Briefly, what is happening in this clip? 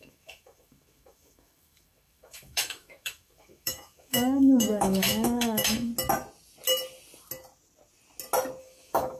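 Metal cutlery clinking and scraping against plates and a glass bowl in short, irregular clicks.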